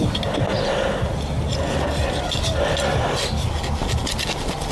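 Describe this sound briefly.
Soil being scraped and rustled by hand while planting, with scattered light clicks and knocks.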